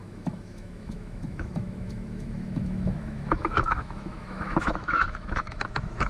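A motor vehicle's engine running as a steady low hum. A quick run of sharp knocks sounds in the second half.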